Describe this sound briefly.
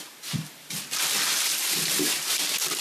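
Plastic shopping bag rustling and crinkling as it is handled.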